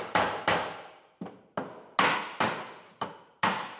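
Claw hammer striking a block of chipboard resting on a polystyrene beehive box, tapping the glued tongue-and-groove joints home. There are about eleven sharp blows at an uneven pace, with a short pause about a second in.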